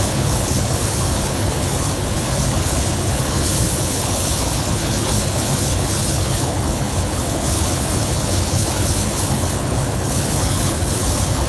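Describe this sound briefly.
Paint spray guns hissing steadily as a truck chassis is sprayed, over a steady low drone; the hiss dips briefly a few times.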